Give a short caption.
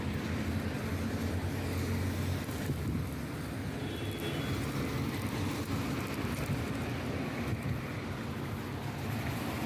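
Steady city road traffic noise from passing cars.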